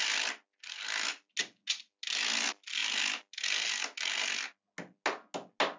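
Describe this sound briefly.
Small magnetic balls clicking and clattering as strips of them are snapped into place by hand.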